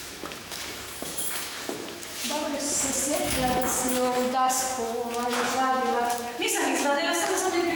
Jurandvor, island Krk, Croatia, St.Lucy's church - neglected "sacred things"
walking towards and entering a small church where the "Bascanska ploca" was discovered(a pluteus with old slavic characters chiselled out in stone, crucial document of Croatian history);since 1100 till 1850 it lay forgotten on the floor;in the decade of strong patriotic pathos (1990-ties) the church was full of moist, scorpions could be seen around; commentaries of 2 women who opened the church for us are related to that subject
20 June 1997, 11:00